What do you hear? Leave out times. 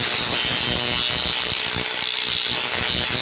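Bosch angle grinder with a thin cut-off disc, running with a steady whine while the disc grinds the freshly cut end of a threaded steel bolt into a slight taper. The grinding comes in several passes with short breaks.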